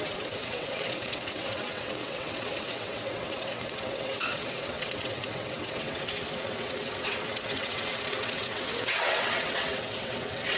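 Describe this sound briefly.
Sparrows and quail sizzling on a hot grill grate, over a steady hum. A few sharp clinks of dishes or utensils come now and then.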